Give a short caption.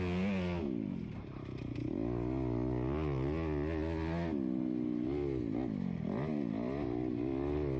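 Honda CRF250 dirt bike's single-cylinder four-stroke engine ridden hard, its pitch climbing and falling again and again as the throttle opens and closes.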